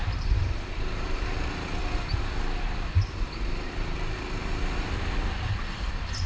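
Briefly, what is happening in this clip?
Onboard sound of a racing go-kart.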